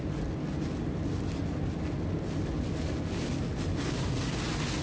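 Thin plastic bag and cling film rustling and crinkling as fingers work at a knot in the wrapping, getting louder near the end, over a steady low background rumble.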